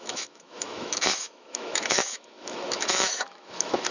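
DeWalt cordless power tool with a socket spinning lug nuts off a car wheel in about five short bursts, roughly one a second, with brief pauses as it moves from nut to nut.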